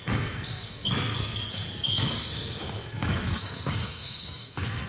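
A basketball game on an indoor court: the ball bouncing on the floor with several sharp thuds, and sneakers squeaking in short, high chirps.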